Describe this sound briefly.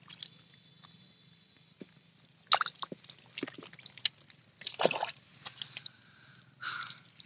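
Irregular wet slaps, splashes and squelches as hands grab a small fish in shallow muddy water.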